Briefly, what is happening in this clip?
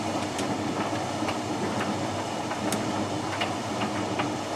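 Hoover VisionHD condenser tumble dryer running on its bone dry cycle: the drum turns with a steady hum and rumble, and faint scattered clicks sound as the load tumbles.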